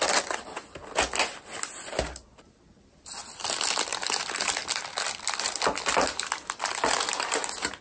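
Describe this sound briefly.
Parchment baking paper crinkling and rustling in stretches as it is handled and pulled, with a few sharp knocks.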